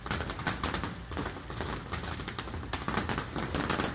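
Daytime fireworks and firecrackers going off from ground racks: a dense, unbroken barrage of sharp cracks and bangs, many reports a second, like rapid gunfire.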